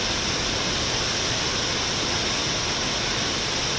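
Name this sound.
rushing water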